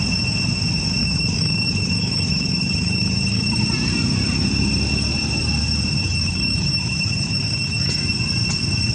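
Steady high-pitched insect drone of cicadas over a steady low rumble, with a few faint clicks near the end.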